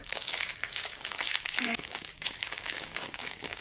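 Plastic cookie wrapper being torn open and its foil inner wrap crinkling: a continuous dense crackle of rustles throughout.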